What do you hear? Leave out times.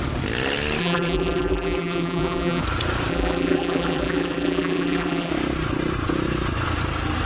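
Dirt bike engine running hard, its pitch repeatedly climbing and dropping as the throttle is worked.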